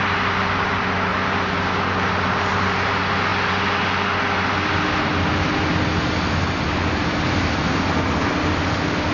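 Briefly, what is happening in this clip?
Fendt Favorit 926 Vario tractor engines running steadily under way.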